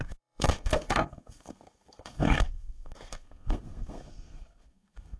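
Close rustling and scraping handling noise in several loud, irregular bursts: hands working at a dressmaker's dummy with a microphone set on top of it.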